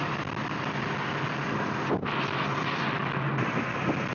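Heavy wind noise on a phone microphone inside a car at highway speed, mixed with road noise; the sound drops out sharply for a moment about two seconds in.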